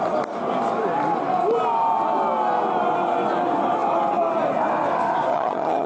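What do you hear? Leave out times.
Football supporters cheering and chanting together after a goal, many voices at once, loud and continuous.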